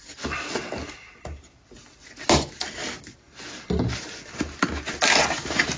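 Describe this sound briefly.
Cardboard shipping box being opened by hand, its flaps and packing rustling and scraping.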